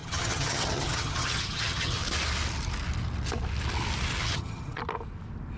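Plastic bags crinkling and rustling as a shad is unwrapped onto a bait-cutting board, with a few sharp knocks on the board in the middle; the rustling stops about four and a half seconds in.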